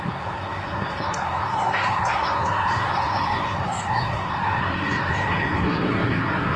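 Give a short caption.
Outdoor roadside ambience: a vehicle passes.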